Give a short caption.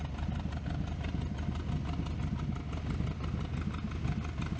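The V8 engine of a custom 1930 Ford Model A hot rod idling steadily.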